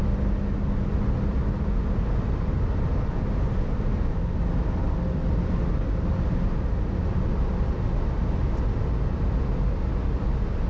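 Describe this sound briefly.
Opel Insignia Grand Sport's 1.6 turbocharged four-cylinder petrol engine, heard from inside the cabin, pulling hard at full throttle.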